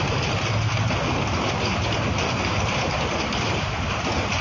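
Steady rain falling, with faint scattered ticks and a low hum underneath.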